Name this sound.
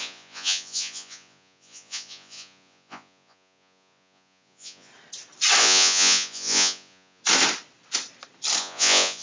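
tape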